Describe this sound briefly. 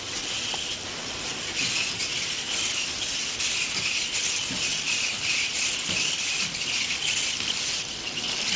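Servo motors of a small four-legged walking robot whining continuously as it steps and flexes its legs.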